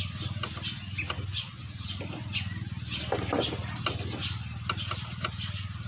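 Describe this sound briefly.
Small plastic parts being handled, pressed and glued together on a wooden table: scattered light clicks and taps.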